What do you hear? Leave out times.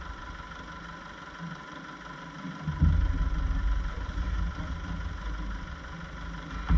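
Forage wagon running loudly.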